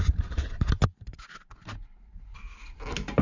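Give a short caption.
Scrapes and sharp little clicks of hands working under a close-coupled toilet cistern, with camera handling noise.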